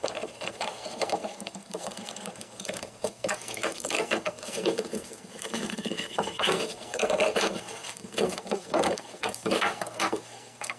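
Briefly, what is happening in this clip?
Small brass ball valve and galvanized steel pipe fittings being handled and screwed together by hand: an irregular run of metallic clicks, taps and clinks.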